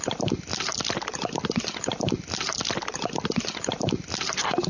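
Thick wet cement slurry pouring from a small steel cup onto sand: a dense, irregular run of wet squelches and glugs that stops just before the end.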